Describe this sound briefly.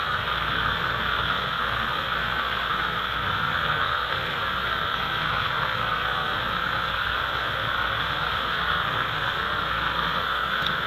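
Steady, unchanging hiss from the nest cam's outdoor microphone in a snowstorm: wind and falling snow, with no calls from the bald eagle.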